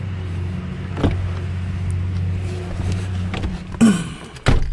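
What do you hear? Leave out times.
Doors of a Kia Sorento SUV.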